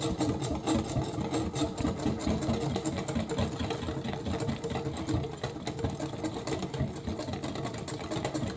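Electric hand mixer running steadily, its beaters whisking a thin chocolate mixture of milk, sugar, cocoa and oil in a bowl.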